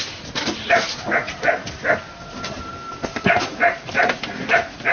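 An animal calling in quick runs of short, clipped calls, about three a second, with a pause of over a second in the middle.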